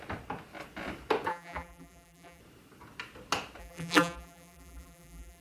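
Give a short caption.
Irregular hard-plastic clicks, knocks and clunks from a Kenmore 81414 canister vacuum being handled with its motor off: parts and latches snapping as the wand is taken off and the motorized floor head is released.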